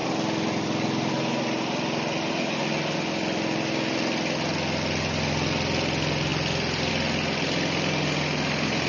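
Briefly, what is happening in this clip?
A small engine running steadily at one pitch.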